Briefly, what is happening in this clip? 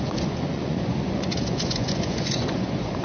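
Kitchen knife cutting small red onions held in the hand: a scattered run of crisp clicks and snips as the blade goes through the onion.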